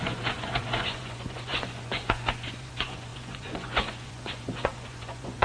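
Irregular light clicks and taps, several a second, over a steady low hum.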